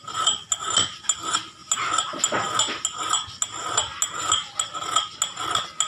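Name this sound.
metal object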